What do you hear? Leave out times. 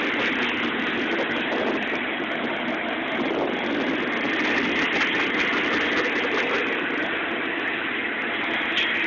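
Double-stack intermodal freight cars of a Florida East Coast Railway train rolling past, a steady, loud rumble of steel wheels on rail.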